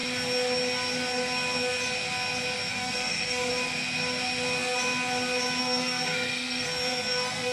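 CNC router spindle running steadily with a small carving bit cutting into a wooden door panel: a high, even whine with a hiss of wood being cut.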